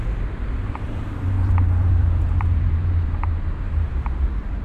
berlin, potsdamer str, acoustic traffic light sign at a street crossing
Berlin, Germany